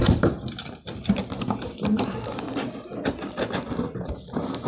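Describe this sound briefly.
Scissors snipping at an action figure's cardboard-and-plastic blister package while it is handled: a dense, irregular run of sharp clicks, snips and crinkles.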